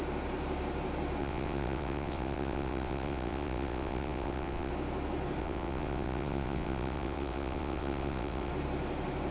Soundscapes > Urban
Airport Shuttle Bus 900, Idle, Driving on Highway - Toronto, ON
announcement, toronto, bus, night, engine, airport, idle, driving, ambience, city, shuttle, highway, ontario